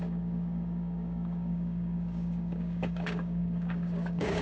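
Steady low electrical hum, with faint handling sounds about three seconds in and a louder, brief burst of handling noise near the end.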